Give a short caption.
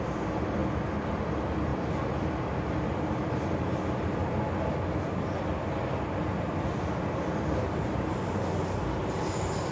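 MTR M-Train electric multiple unit heard from inside the passenger car while running between stations: steady wheel-on-rail and motor noise with a hum of several steady tones.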